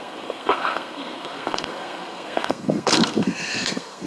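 Brief bits of a person's voice among scattered sharp clicks and short rustling noises.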